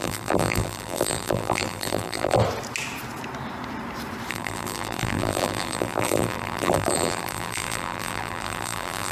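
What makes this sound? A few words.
hand tools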